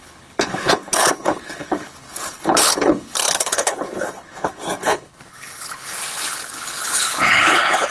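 Socket ratchet clicking in short runs, with a few sharp metal knocks, as a running-board bracket bolt is tightened.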